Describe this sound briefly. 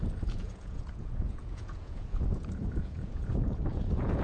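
Wind buffeting the microphone at sea, a loud, rough low rumble.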